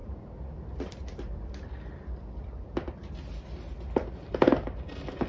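A large picture frame being handled and set down on a wooden floor: a few light knocks and scrapes, with the loudest cluster of knocks a little before the end.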